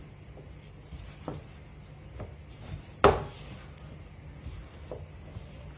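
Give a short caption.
Hands kneading a soft yeast dough in a bowl, working flour in.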